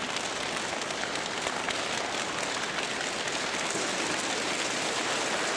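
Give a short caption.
A choir makes a body-percussion rainstorm: finger snapping sounds like a light patter of rain.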